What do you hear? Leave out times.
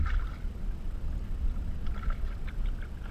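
Kayak paddling: water splashing and dripping off the paddle blades in irregular patches with each stroke, over a steady low rumble.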